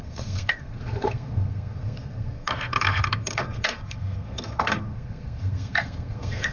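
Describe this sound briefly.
Hands fitting a new purge valve onto its hoses and mount in a car's engine bay: scattered plastic clicks, knocks and scrapes.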